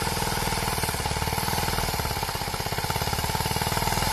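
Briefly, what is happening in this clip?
Small engine of a homemade three-wheeled tractor with tall spoked steel wheels, running with a rapid, even chugging.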